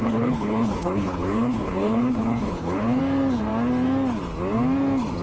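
Mountain snowmobile engine revving up and down over and over, about once a second, as the throttle is worked to keep the sled moving through deep powder.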